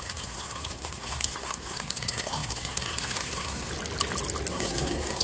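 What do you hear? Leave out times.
Rainwater running off a roof in thin streams and splashing onto wet stones and into a small pool below: a steady trickle and splatter of falling water, thick with small drop splashes.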